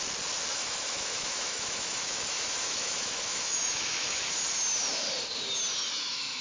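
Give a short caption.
Microturbo TJ24 turbojet running: a loud rushing noise with a steady high whine.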